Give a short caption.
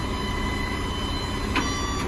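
SDLG wheel loader running under load, its diesel engine and hydraulics giving a steady noise with a high steady whine as the bucket tips over a dump truck.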